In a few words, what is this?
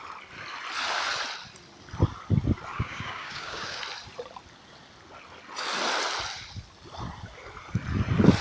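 sea waves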